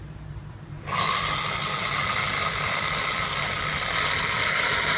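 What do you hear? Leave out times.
Boa constrictor hissing.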